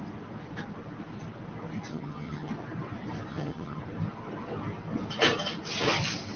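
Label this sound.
feedback, handling noise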